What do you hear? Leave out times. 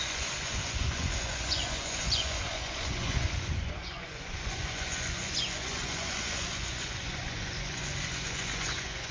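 Open-air ambience: an irregular low wind rumble on the microphone.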